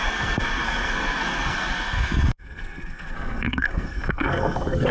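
Surf breaking and washing up on a sandy beach, a steady rush of waves. About two and a half seconds in it cuts off abruptly to muffled underwater sound with a few short knocks.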